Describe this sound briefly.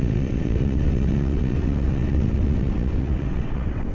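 Wind of flight buffeting an action camera's microphone on a tandem paraglider, a steady low rumble.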